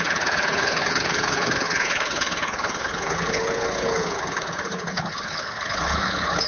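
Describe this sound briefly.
Millat Massey Ferguson 385 tractor's diesel engine running steadily under load as it drags a tine cultivator through wet soil, its note wavering briefly a couple of times.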